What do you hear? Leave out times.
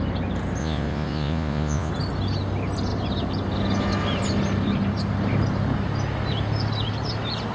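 Male pied flycatcher singing short phrases of high, quick notes, mixed with other birdsong, over a steady low mechanical hum.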